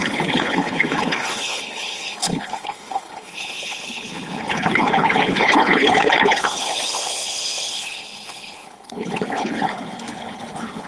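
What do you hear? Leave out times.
Scuba regulator breathing underwater.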